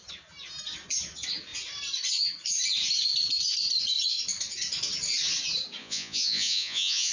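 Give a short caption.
Blue masked lovebirds chattering in a nest box, a dense, rapid, high-pitched twittering that goes on almost without a break.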